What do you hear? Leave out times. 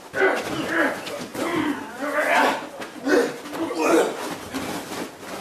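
People's voices talking and calling out over one another, the words not made out.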